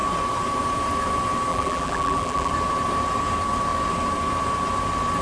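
Weller soldering gun humming steadily with its trigger held, heating a wire splice while the solder flows.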